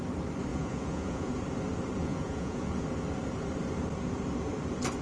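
Propane furnace's blower running with a steady hum; about five seconds in, a sharp click and then a rapid run of ticks, many a second, from the spark igniter lighting the burner.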